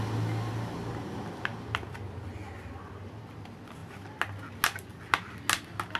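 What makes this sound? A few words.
toy airplane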